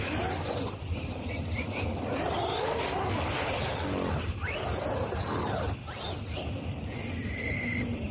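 Brushless electric motor of an HSP 94701 Wolverine 1/10-scale RC monster truck whining, its pitch rising and falling several times with the throttle, over the hiss of tyres spraying through standing water.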